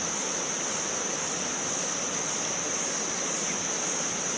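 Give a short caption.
Insects droning steadily at one high pitch over a constant background hiss, with a few faint clicks scattered through.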